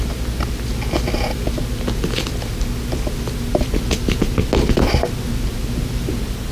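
Pomeranian puppy mouthing and pulling at a ring toy on carpet: scattered small clicks and taps of teeth and toy, with a quick cluster of sharper knocks about four and a half seconds in.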